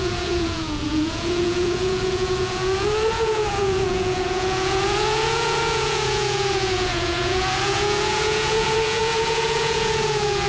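Brushless motors and propellers of a 7-inch FPV quadcopter whining in flight, heard from a camera mounted on the frame; the pitch wavers up and down with the throttle, dipping about half a second in, over a low wind rumble.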